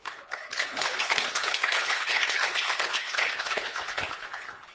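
A small group of people clapping their hands in applause, beginning just after the start and dying away near the end.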